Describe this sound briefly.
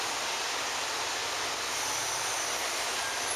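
Steady, loud roar of idling diesel fire engines and street traffic.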